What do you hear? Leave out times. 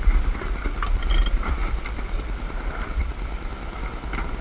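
Sailboat under way: a steady low rumble of wind and water.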